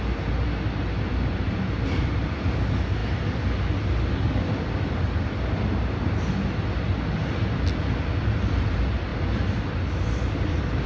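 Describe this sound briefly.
Subway train running through a tunnel, heard from inside the car: a steady, loud low rumble of wheels on rail.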